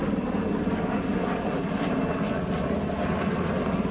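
NH90 helicopter in flight: its main rotor beats in rapid, even pulses over a steady high turbine whine.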